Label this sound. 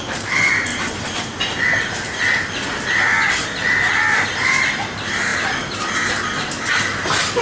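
crow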